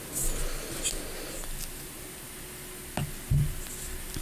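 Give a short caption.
A stylus tip tapping a tablet's glass screen.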